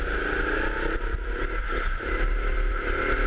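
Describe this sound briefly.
Go-kart engine heard onboard, its pitch climbing and dropping back again and again as the throttle is opened on the straights and lifted for the corners, over a steady high-pitched drone.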